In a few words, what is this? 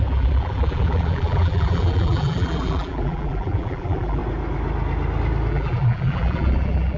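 semi truck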